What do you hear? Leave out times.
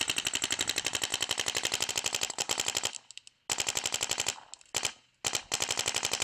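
Dye DAM paintball marker with an E14 breech firing on full auto.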